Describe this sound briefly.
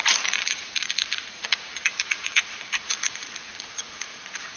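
Aviation tin snips cutting thin copper sheet: a long run of sharp, irregular snipping clicks as the jaws close in short strokes.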